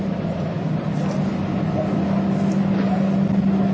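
A vehicle engine idling: a steady, unchanging drone with a strong low hum.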